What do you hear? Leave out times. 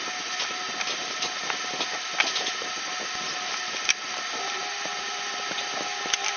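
Small clicks, taps and rubbing from hands working on an electrical power cable and its connector, as bare wires are stripped, twisted and fitted.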